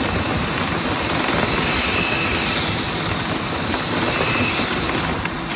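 Steady roar of air-moving vent cleaning equipment forcing air through a dryer vent duct, blowing lint out of the exterior vent opening. It eases slightly near the end, with a couple of light clicks.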